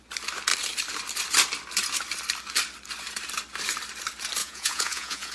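Aluminium kitchen foil crinkling and crackling in the hands, a snipped sheet being twisted and scrunched into shape, with many small sharp crackles.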